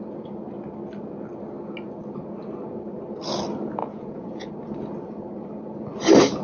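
Close-miked eating: a bite into fried plantain about three and a half seconds in, then one short, loud burst of breath from the eater's nose and mouth near the end, over a low steady hum.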